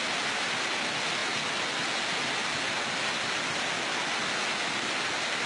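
Fast, muddy floodwater rushing in a torrent, a loud steady noise with no breaks.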